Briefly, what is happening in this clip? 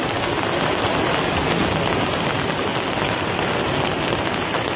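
Steady hiss of rain falling, mixed with rough surf washing onto the shore.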